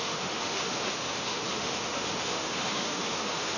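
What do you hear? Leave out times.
Steady, even rain, a dense patter of drops with no thunder.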